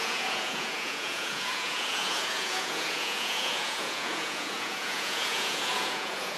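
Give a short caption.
Several 1/10-scale electric 4WD short course RC trucks racing, their motors whining in many overlapping rises and falls as they speed up and slow down, with a few sharp knocks along the way.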